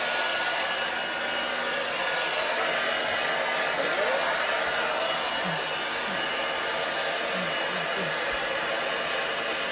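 Handheld hair dryer blowing at a steady, unchanging level.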